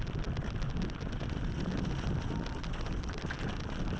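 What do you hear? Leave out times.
Wind buffeting the microphone while a mountain bike rattles down a wet, stony track, its tyres crunching over rocks and mud. The ride is full of sharp knocks from the bike jolting over stones.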